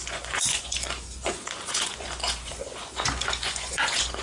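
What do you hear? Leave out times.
Eating sounds: chewing and crunching of a deep-fried dumpling and kimchi, with sharp clicks of chopsticks on the dishes.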